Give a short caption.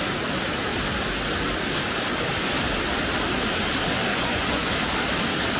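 Steady rush of a waterfall and the fast, churning stream below it.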